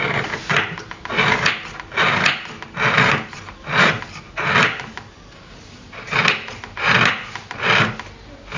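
Kitchen knife shaving a block of gula jawa (palm sugar) on a wooden cutting board: about a dozen rasping scrapes, roughly one a second, many ending in a sharp click of the blade on the board, with a short pause about halfway through.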